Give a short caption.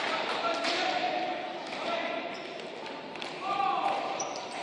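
Spectators' voices and calls in a large rink hall.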